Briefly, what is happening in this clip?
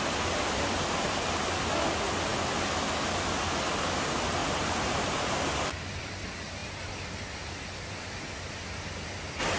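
Steady rushing of water from a rock cascade, several small waterfalls spilling over stone steps into a pond.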